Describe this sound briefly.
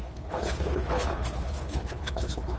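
Scattered light clicks and rubbing of plastic and metal as the plastic protective caps are pulled off the three cable bushings of a medium-voltage ring main unit. A steady low hum runs underneath.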